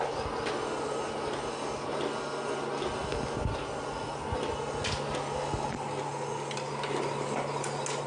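Robot floor cleaner running with a steady motor hum, with scattered knocks and clicks as kittens climb on and bump its plastic body; a heavier thump about three seconds in.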